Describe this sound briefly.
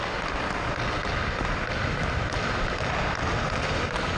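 Ice hockey skates gliding and carving on ice, with frequent sharp clicks of a stick blade tapping the ice and puck.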